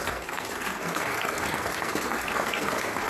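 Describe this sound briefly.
Audience applauding.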